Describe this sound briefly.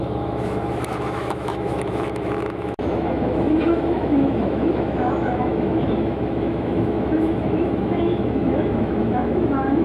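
Cabin noise of a diesel railcar under way.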